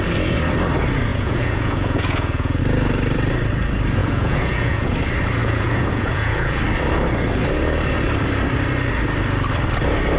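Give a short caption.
Kawasaki KLX300R dirt bike's single-cylinder four-stroke engine running steadily while riding down a rocky singletrack, with gravel crunching and clattering under the tyres.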